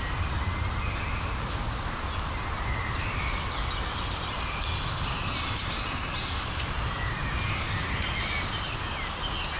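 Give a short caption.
Outdoor ambience of several birds calling and chirping over a steady low rumble.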